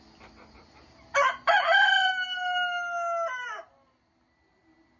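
Rooster crowing once, loud: a short opening note about one and a half seconds in, then a long held note that drops away at the end.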